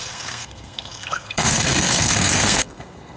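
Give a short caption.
Chicken wings sizzling as they sear in a hot stainless-steel pot.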